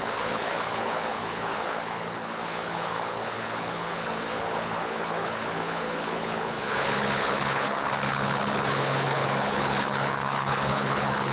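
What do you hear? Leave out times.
Piper PA-31-325 Navajo's twin turbocharged six-cylinder Lycoming piston engines and propellers running.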